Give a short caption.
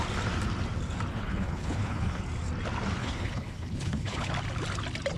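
Water slapping and splashing around a kayak.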